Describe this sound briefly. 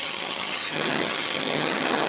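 Zip-wire trolley running along a steel cable: a steady whirring whine from the pulley wheels over a rush of wind on the microphone.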